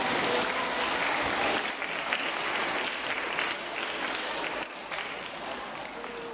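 Audience applauding, the clapping gradually fading.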